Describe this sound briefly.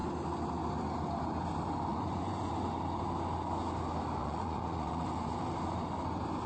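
Maxxi NDR85 Turbo Matic rice combine harvester running steadily as it harvests, a low engine hum with machinery noise.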